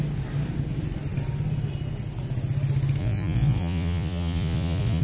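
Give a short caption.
Street traffic: a steady, fluttering engine hum from vehicles on the road.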